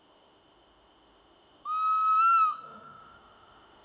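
Matterhorn Gotthard Bahn narrow-gauge train sounding its warning whistle once: a single high, steady tone just under a second long that rises slightly before it cuts off, followed by a fainter trailing echo.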